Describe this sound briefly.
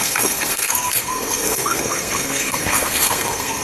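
Steady high-pitched buzzing of insects.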